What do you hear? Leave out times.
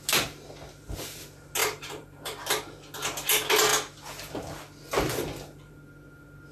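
Scattered light clicks, knocks and rustles of hands working on a stainless-steel drum chicken plucker during assembly, fitting parts and clips to the drum.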